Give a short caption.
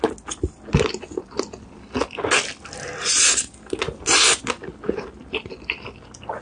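Close-miked eating sounds.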